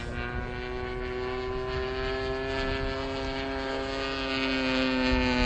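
O.S. 160 FX two-stroke glow engine of a model Edge 540 aerobatic plane running at high speed in flight, with its propeller. It is a steady buzzing note that grows louder over the last couple of seconds as the plane comes nearer, dipping slightly in pitch near the end.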